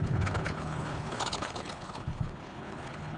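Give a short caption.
HobbyKing HKM-390 1/8-scale brushless electric RC motorcycles running laps on a tarmac track, over a steady low hum, with three short clusters of sharp clicks.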